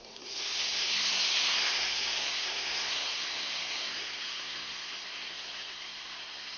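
Sama rice dosa batter hitting a hot, oil-greased tawa and sizzling with steam, starting suddenly about half a second in, loudest just after, then slowly dying down as the batter is spread.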